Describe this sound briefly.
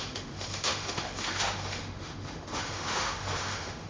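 Trading-card pack wrappers crinkling and tearing as packs are opened by hand, in a run of short irregular rustles.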